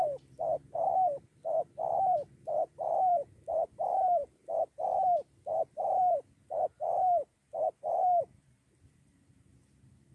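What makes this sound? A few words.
dove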